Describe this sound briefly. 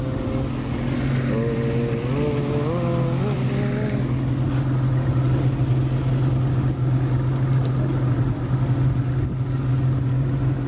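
A small fishing boat's motor drones steadily while underway, over rushing wind and water noise.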